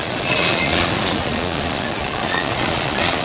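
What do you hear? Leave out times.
Loaded autorack freight cars rolling slowly past: a steady rumble of steel wheels on rail.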